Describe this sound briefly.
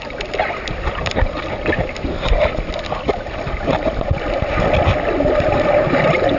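Muffled underwater water noise picked up by a GoPro camera while snorkeling.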